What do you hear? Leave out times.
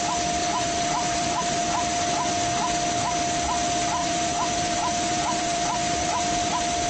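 White-breasted waterhen (kareo) calling.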